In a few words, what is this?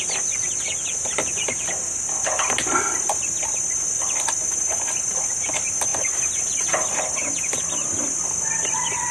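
chicken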